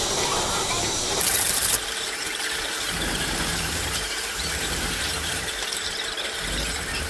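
Rusty steel blade of a Yanagiba knife being rubbed back and forth on a wet, coarse whetstone: a continuous gritty scraping with a squealing edge. One harsher, louder stroke comes about a second in.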